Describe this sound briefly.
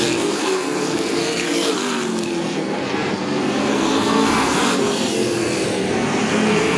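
Several stock-car engines racing in a pack around a short oval track.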